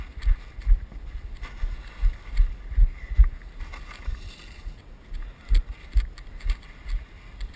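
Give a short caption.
Plastic sled scraping and bumping over packed, trampled snow, with irregular crunching knocks. Wind rumbles on the camera's microphone.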